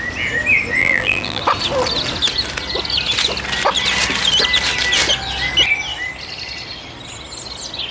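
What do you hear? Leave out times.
Birds chirping and singing, many short calls scattered throughout.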